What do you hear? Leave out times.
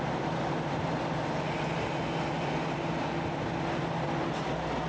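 JR Kyushu KiHa 47 diesel railcar's engine running as the train creeps into the platform: a steady drone with a held tone.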